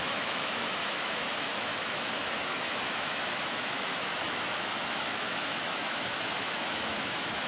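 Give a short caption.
Steady, even rush of water falling at Kirifuri Falls.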